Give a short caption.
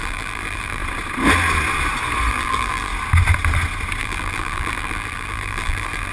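ATV engine running steadily as the quad rides a rutted dirt trail, with a few loud knocks from the machine jolting over bumps.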